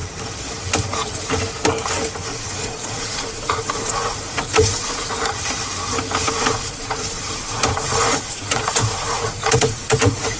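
Sewer inspection camera's push cable being fed down the drain line: scattered sharp clicks and knocks over a steady hiss and faint hum, the loudest clicks about halfway through and near the end.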